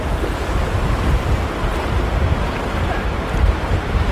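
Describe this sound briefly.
Shallow surf washing up the sand at the water's edge, with wind buffeting the microphone.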